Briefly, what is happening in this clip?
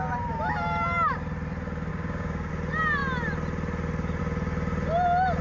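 A boat's motor running steadily.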